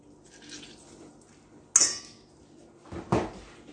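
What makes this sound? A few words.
spoon and bowl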